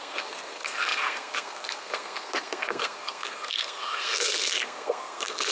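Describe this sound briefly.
Close-miked eating sounds: small clicks and chewing.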